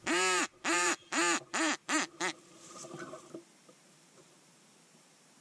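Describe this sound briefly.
A duck quacking in a quick series of short quacks.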